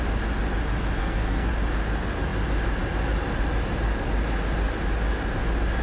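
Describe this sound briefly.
Tugboat's diesel engines running steadily, heard inside the wheelhouse: a deep, even rumble with a faint steady whine above it.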